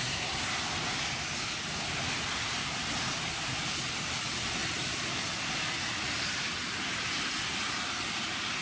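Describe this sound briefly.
Steam locomotive running tender-first through a station, with a steady hiss of steam.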